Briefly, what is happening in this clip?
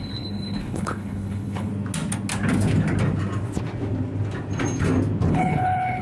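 Schindler MT 300A hydraulic elevator car doors sliding shut with knocks and clicks, over a steady low hum.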